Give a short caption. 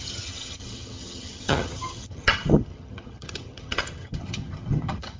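A kitchen tap running into a saucepan, with several sharp knocks as the pan and other things are handled at the stove and counter.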